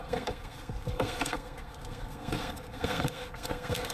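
Irregular knocks and clicks, about five, the loudest about a second in, as a car battery is lowered into its tray and worked into place.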